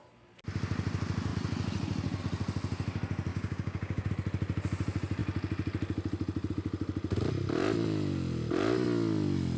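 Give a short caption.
Yamaha MT-15's single-cylinder engine, fitted with an aftermarket 'M1 Akra' full exhaust. It idles with an even, rapid beat.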